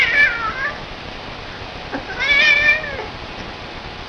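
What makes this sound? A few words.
cat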